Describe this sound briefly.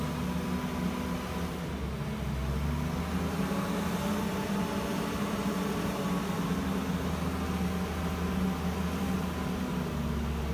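Telehandler engine running steadily, a loud, low, even drone, as the machine moves snow with its front bucket.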